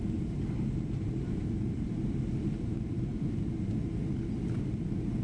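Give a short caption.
Steady, deep cabin roar of a Boeing airliner climbing after takeoff: engine and airflow noise heard from inside the cabin at a window seat.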